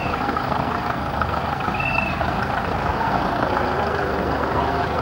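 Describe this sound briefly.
Vintage Scammell Scarab three-wheeled tractor unit's engine running steadily as it drives along pulling a flatbed trailer, with voices in the background.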